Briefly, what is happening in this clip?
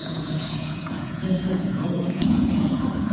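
Table tennis balls clicking off bats and tables in quick, irregular succession, from several games in play at once, over a steady low hum.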